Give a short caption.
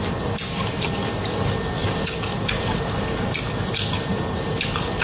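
A person eating chili-oil fish pieces: chewing and biting with many sharp wet mouth clicks.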